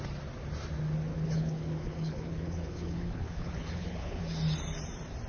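Parked police car idling: a steady low engine hum. A brief rustle comes about four and a half seconds in.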